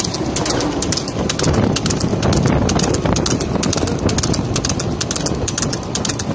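Hoofbeats of a racing water buffalo pulling a buggy: a fast, uneven clatter of sharp strikes, several a second, over a steady low rumble of wind and a following vehicle.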